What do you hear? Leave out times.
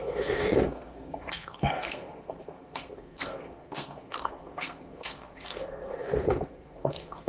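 Close-up eating sounds of a person eating ramen noodles.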